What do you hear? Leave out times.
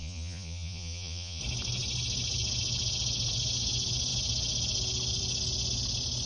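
Insects buzzing in the trees.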